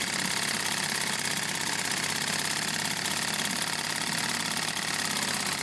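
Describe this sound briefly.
1932 Evinrude Fisherman model 413 two-stroke outboard motor, a 4.1 hp battery-ignition engine, running steadily on its first start after storage, with its propeller churning the water in a test barrel.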